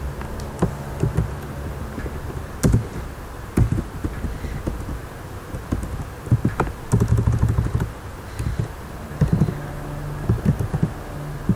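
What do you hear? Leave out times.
Computer mouse clicks and typing on a computer keyboard.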